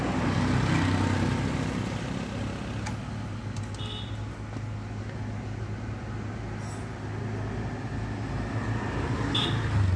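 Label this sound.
road traffic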